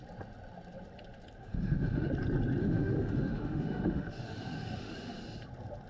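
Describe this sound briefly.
Scuba breathing through a regulator underwater.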